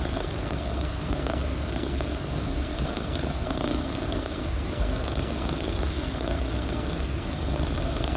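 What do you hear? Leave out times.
A 4-month-old British Longhair kitten purring faintly while being stroked.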